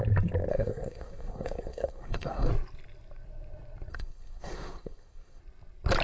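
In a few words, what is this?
underwater bubbles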